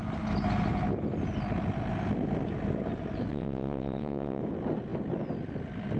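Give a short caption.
Komatsu SK1020-5N skid steer's Yanmar four-cylinder turbo diesel running as the machine drives about.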